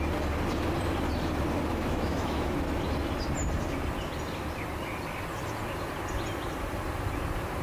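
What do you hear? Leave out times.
Riverside outdoor ambience.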